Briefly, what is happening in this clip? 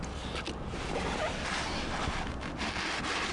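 Hand scraping along a fibreglass-covered wooden boat beam with a paint scraper.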